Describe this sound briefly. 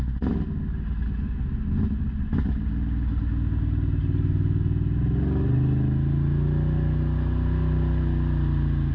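ATV engine running, its pitch rising and falling with the throttle.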